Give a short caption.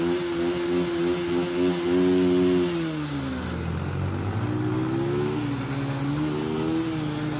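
Motorcycle engine running under way, with wind rushing over the microphone.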